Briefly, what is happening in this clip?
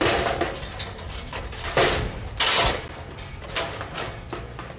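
Hot-dip galvanised steel sheep turning crate clanking and rattling as it is worked shut around a sheep: a handful of sharp metal knocks.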